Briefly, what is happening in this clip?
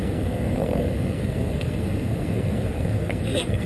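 Steady low outdoor rumble.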